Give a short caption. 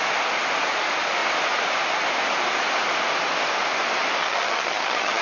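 Artificial waterfalls spilling over stepped rock ledges into a lagoon: a steady, even rush of falling water.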